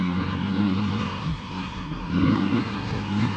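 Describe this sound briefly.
Motocross bike engine revving up and down as it rides the muddy track.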